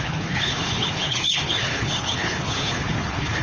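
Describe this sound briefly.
Small birds chirping and tweeting in many short high calls, scattered irregularly, over a steady low background hum.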